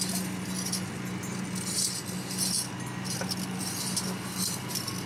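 Small metal bells jingling in short, irregular bursts over a steady low hum.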